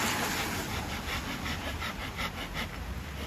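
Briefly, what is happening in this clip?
Folding hand saw cutting through a thin piece of wood in quick, rhythmic back-and-forth strokes, over the steady hiss of rain.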